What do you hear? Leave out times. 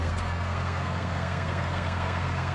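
Tractor's diesel engine running steadily under load.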